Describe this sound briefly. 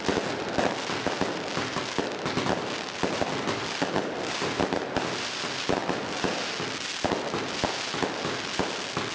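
Fireworks and firecrackers going off in a dense, unbroken barrage of overlapping bangs, pops and crackles.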